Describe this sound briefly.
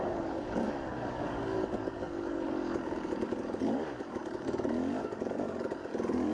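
KTM 250 two-stroke dirt bike engine revving up and down as the bike is ridden along a rough forest trail, with knocks and rattles from the bike over the ground.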